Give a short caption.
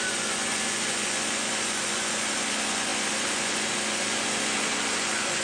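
Dremel rotary tool running at high speed under CNC control, its bit routing a groove into MDF: a steady whine with continuous cutting noise.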